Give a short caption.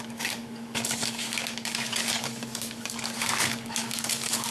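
Clear plastic bag crinkling and rustling in irregular crackles as plastic model-kit sprues are handled with it.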